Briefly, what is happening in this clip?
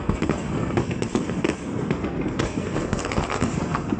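Fireworks display.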